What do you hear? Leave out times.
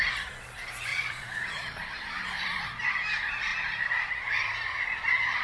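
A flock of birds calling continuously, a dense chatter of overlapping honking calls that runs on without pause.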